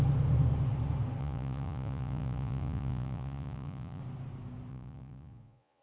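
Subaru Impreza WRX flat-four engine rumbling low and steadily, then fading away and cutting off suddenly near the end.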